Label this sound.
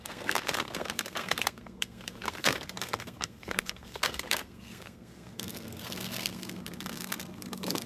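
crinkling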